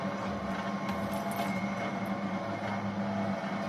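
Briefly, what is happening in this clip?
Steady low electrical hum.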